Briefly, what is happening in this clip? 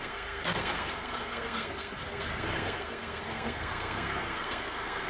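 Diesel semi truck engine running at idle, a steady low rumble.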